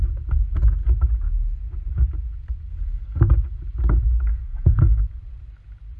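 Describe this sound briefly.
Handling noise of a rod and spinning reel in a kayak as a fish is reeled in: a run of clicks and knocks over a low rumble on the microphone.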